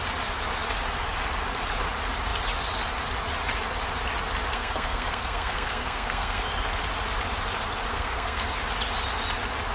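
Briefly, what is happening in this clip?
Steady rain, an even hiss with a low rumble beneath it.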